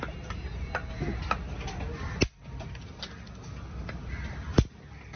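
Conch shell being chipped and cracked apart by hand: irregular sharp clicks and taps as pieces of shell break off, with two louder cracks about two and a half seconds apart.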